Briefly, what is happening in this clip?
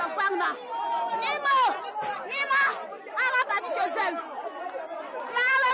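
A crowd of people shouting and talking over one another, with several loud, high-pitched voices overlapping throughout.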